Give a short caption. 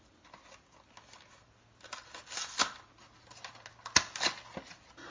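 Memory card retail packaging of cardboard and plastic being pried and torn open by hand.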